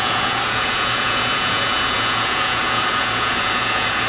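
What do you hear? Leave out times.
Handheld heat gun running steadily, a rushing fan noise with a steady whine, as it blows wet epoxy resin into waves and lacing.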